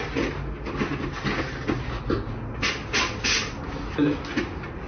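Scattered light clicks and knocks of kitchen containers and utensils being handled, with a few short rustling sounds close together around the middle.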